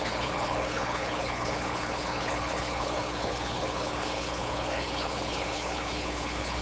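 Aquarium filtration from an Eheim 2128 canister filter and an AquaClear 110 hang-on-back filter running: steady water trickling and splashing over a constant pump hum.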